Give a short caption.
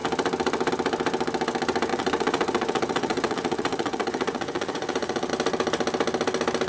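Märklin vertical toy steam engine running steadily on live steam, with a fast, even beat from its cylinder and flywheel.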